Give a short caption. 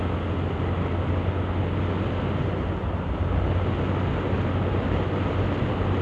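Honda RS125 Fi underbone's single-cylinder engine running steadily under way, heard from the bike with a constant rush of wind and road noise.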